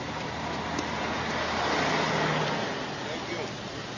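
City street traffic with background chatter; a car passes by, swelling to its loudest about two seconds in and fading away.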